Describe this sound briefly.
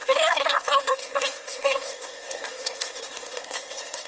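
A gloved hand mixing shredded radish, carrot and spring onion with chili powder in a plastic basin: soft, irregular wet squishing and rustling of the vegetables and the plastic glove.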